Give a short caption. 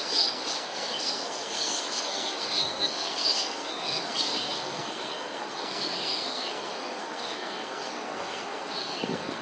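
A flock of small birds calling in many short, high chirps over a steady background hiss.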